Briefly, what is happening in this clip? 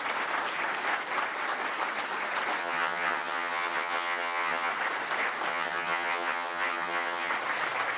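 Audience applauding steadily in a hall, sustained clapping throughout.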